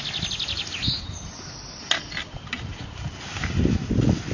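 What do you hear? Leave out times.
Birds chirping and trilling over outdoor rural ambience. Later come scattered clicks and low rustling from hands peeling a charred grilled banana over a plastic bag.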